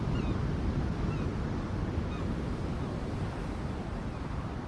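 Wind buffeting the microphone, mixed with motorcycle and traffic noise, while riding through dense city traffic, gradually getting quieter.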